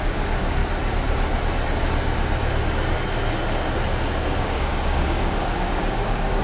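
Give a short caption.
Former JR Central KiHa 85 diesel railcar train pulling out of the station.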